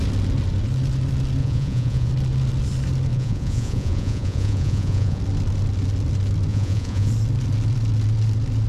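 Car running along a rain-soaked highway, heard from inside the cabin: a steady low engine and road drone over the hiss of wet tyres and rain. The hum steps down in pitch about halfway through.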